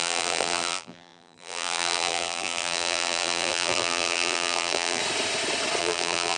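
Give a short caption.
Handheld drill spinning a paint-mixing paddle through a tub of soaked grain feed and water, the motor whining steadily over the churning of the wet mash.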